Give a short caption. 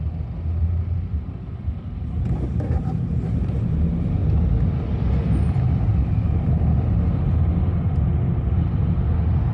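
City bus on the move: a steady low engine and road rumble that gets gradually louder, with a few sharp clicks or rattles.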